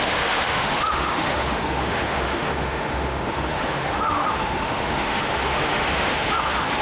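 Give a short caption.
Calm seashore ambience.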